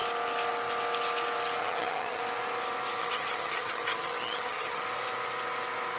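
A steady hum of several held tones, with faint scattered clicks and a few short, high rising chirps over it.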